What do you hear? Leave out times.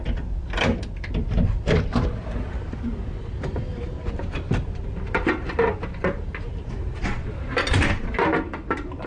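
Scattered knocks, clicks and rustling from a handheld camera and things being handled in a small room, over a steady low hum.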